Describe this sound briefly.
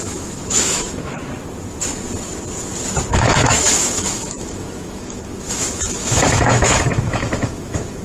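Crinkling and rustling of a thin plastic glove being pulled on and handled over a nitrile glove, in a few short bursts.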